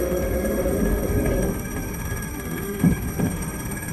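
Cab noise of a Tokyu 7700 series commuter train, heard from the front cab: a low rumble with two steady tones that fade out about a third of the way in, leaving a quieter hum with a couple of short knocks near the end.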